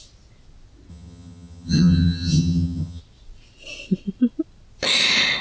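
A woman's close, breathy vocal sounds without words: a low voiced breath about one and a half seconds in, a few small mouth clicks and short voiced sounds, then a long exhaled sigh near the end.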